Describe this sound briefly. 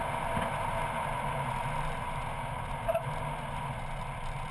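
Four-wheel drive vehicle driving on a rough dirt track: steady engine and tyre noise, with a few short sharp knocks.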